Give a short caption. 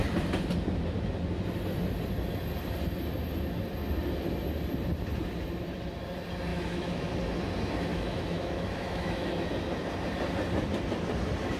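Freight train of tank cars rolling past, the wheels running steadily on the rails.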